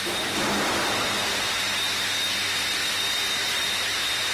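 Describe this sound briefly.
Loud, steady industrial roar of smelting-plant machinery at a furnace's casting line, with a constant high-pitched whine and a low electrical hum.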